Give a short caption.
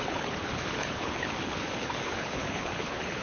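Steady rushing hiss of heavy rain mixed with the Koshi River's floodwater running at high flood.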